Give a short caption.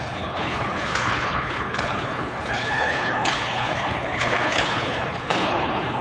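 Ice hockey play in a rink.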